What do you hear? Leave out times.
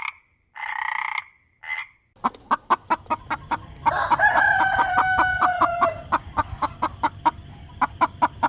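Green tree frog croaking.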